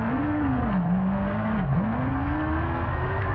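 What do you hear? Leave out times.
Kart cross buggy's engine heard on board at racing speed, its pitch climbing and falling as the driver works the throttle.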